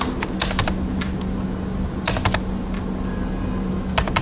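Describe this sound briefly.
Computer keyboard typing in short bursts of key clicks.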